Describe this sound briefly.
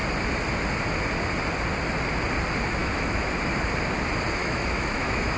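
Steady outdoor rushing noise with a strong low rumble, even and unbroken, with no distinct events in it.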